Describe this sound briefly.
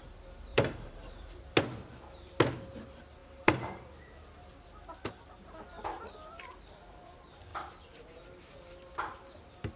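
Cleaver chopping a raw whole chicken on a wooden chopping board.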